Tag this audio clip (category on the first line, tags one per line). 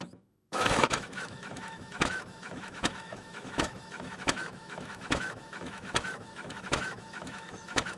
Sound effects > Other
Olympus
Test
VP-20